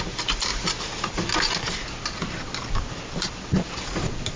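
Scattered small, sharp clicks and taps, about five, from fingers and tweezers handling a MacBook Pro's display cable and pressing its connector into place on the logic board. The sharpest click comes just under half a second in.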